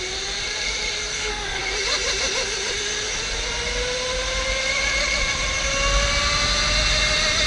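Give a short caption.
OTL Storm electric go-kart's motor whining under power, its pitch rising and falling over and over as the kart speeds up and slows, over a steady low rumble.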